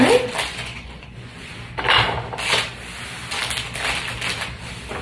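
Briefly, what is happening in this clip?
Cucumber being put into a bowl on a kitchen scale.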